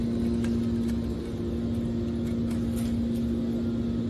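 Steady hum of a hydraulic scrap-metal baling press's power unit, its electric motor and pump running, with a few faint clicks.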